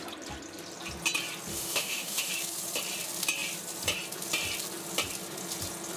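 A little oil sizzling in a wok while a metal spatula stirs and scrapes a few slices around the pan, with irregular scrapes about twice a second over the steady sizzle.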